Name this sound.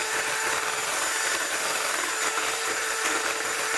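hand mixer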